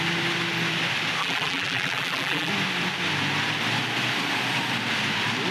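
ACE 4x4 backhoe loader's diesel engine running under load as the machine drives and manoeuvres, its pitch rising and falling, over a steady loud hiss.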